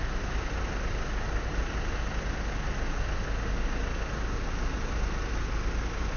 Breite Str., Köln - midnight ambience /w rattling exhaust
Cologne city, midnight ambience, exhaust / ventilation is rattling, someone puts up posters, a car is starting
(Sony PCM D50, Primo EM172)